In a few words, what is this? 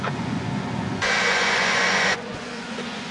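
cordless drill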